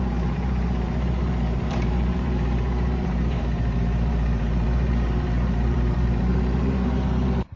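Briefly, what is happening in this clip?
Engine of the machine lifting a heavy pile of lumber offcuts, running steadily with a deep hum.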